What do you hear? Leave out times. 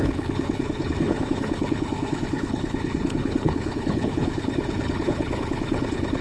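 Outboard motor idling at slow trolling speed: a steady running sound with a fast, even pulse.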